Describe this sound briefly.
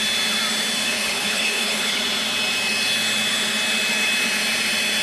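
Leaf blower running steadily with a high whine over its rushing air.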